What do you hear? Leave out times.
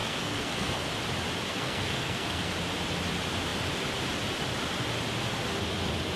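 Loud, steady rushing of falling water, like a waterfall.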